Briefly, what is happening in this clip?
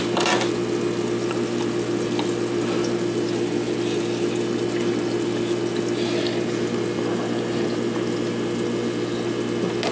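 Steady bubbling of an air-driven aquarium sponge filter over a steady low hum.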